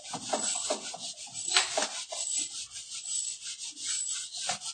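A whiteboard duster wiping across a whiteboard in faint, quick, irregular rubbing strokes, clearing it.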